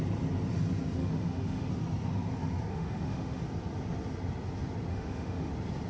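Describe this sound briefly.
John Deere combine running steadily while harvesting soybeans, heard from inside the cab: an even, low machine drone from the engine and threshing drives.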